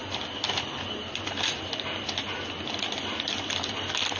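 Irregular light crinkles and clicks of a thin plastic milk packet being handled as batter is spooned into it.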